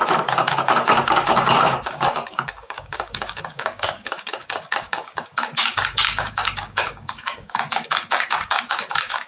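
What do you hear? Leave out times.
Metal spoon beating an egg-and-flour batter in a small glass bowl.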